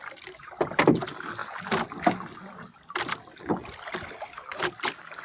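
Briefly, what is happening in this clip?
Small wooden outrigger boat being paddled by hand: the paddle splashes in the water, with frequent irregular sharp knocks of wood against the boat.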